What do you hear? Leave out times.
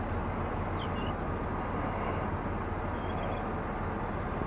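Airbus A350-900's Rolls-Royce Trent XWB jet engines running at taxi idle: a steady rush with a faint high whine.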